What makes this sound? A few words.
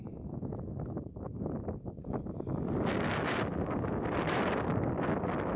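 wind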